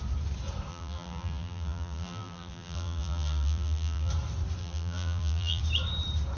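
Low wind rumble on the microphone, with crackling of dry bamboo leaves underfoot. About five seconds in, a bird gives two quick rising chirps.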